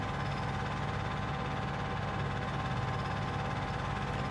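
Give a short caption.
Film projector running: a steady mechanical hum of motor and mechanism, with several constant tones and no change throughout.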